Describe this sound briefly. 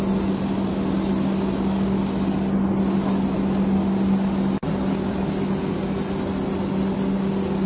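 Compressed-air spray gun hissing steadily as it sprays finish onto carved wood, over a steady low hum.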